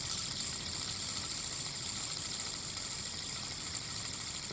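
Fidget spinner spinning right next to the microphone: its ball bearing gives a steady, high-pitched whir.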